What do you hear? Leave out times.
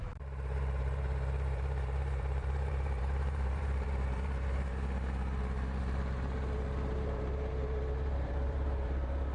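Tractor diesel engines working under load in the field. First a Vladimir T-25 pulling a harrow, with wind on the microphone.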